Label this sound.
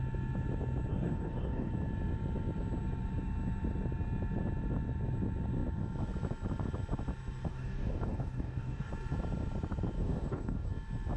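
model airplane motor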